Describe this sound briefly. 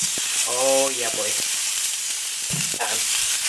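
Smash-burger balls of ground beef sizzling on a piping hot cast iron griddle.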